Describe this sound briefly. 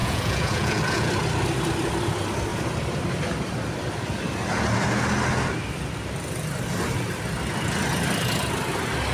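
Street traffic.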